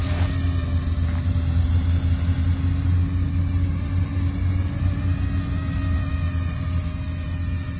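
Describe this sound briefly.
Blade 230S electric RC helicopter in flight, its carbon-fibre and metal rotor head spinning: a steady high motor whine over the low buzz of the rotor blades. It rises and falls in loudness and pitch as the helicopter manoeuvres.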